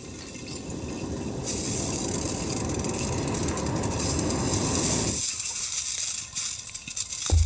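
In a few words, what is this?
sizzling meat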